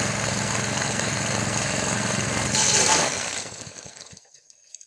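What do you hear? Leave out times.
Small gasoline engine running a forage chopper steadily, with six short loud shredding surges as bundles of green fodder stalks are fed in and cut.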